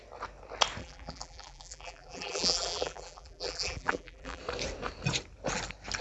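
A person chewing a mouthful of rice and curry close to the microphone, with many sharp crunchy clicks, while a hand mixes rice on a plate.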